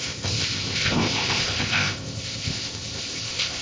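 Fried rice with shrimp sizzling in a frying pan, with a few scrapes and knocks of a utensil stirring it against the pan.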